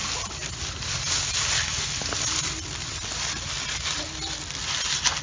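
Dry straw nest bedding rustling and crackling as hands push through it and lift eggs out from under a sitting goose.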